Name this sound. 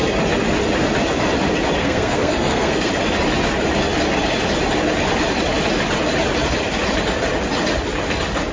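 subway train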